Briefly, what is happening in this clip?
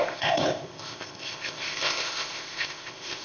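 Paintbrush clinking and rattling against ceramic paint dishes.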